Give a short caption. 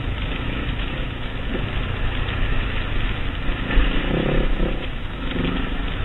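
Trail motorcycle running along a gravel track, heard from a camera mounted on the bike.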